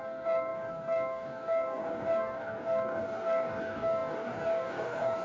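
Level-crossing warning bell ringing, an even ding about every 0.6 s. Under it, the rumble of an approaching Seibu 001 series Laview train grows louder from about two seconds in.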